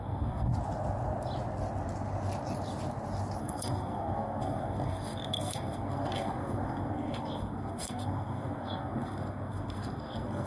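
Snap pea pods being picked off the vines: four sharp snaps spaced a couple of seconds apart, with a few fainter ones, over a steady low background.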